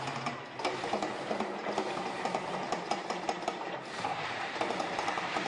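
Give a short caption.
Mirage volcano eruption show running at full blast.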